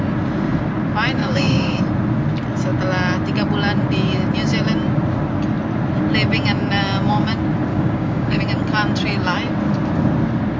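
Steady road and engine noise inside a moving car's cabin, with a woman's voice talking over it at intervals.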